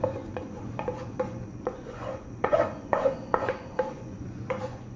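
Spatula scraping fried onions and tomato paste out of a frying pan into a stew pan: a run of light knocks and scrapes of utensil and pan against metal, about two a second, stopping about four and a half seconds in.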